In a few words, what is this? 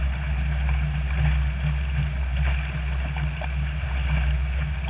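boat wake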